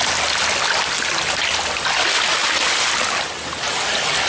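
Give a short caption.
Brown bear wading through a shallow, stony river.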